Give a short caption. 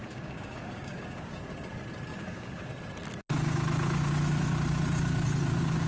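A steady engine hum.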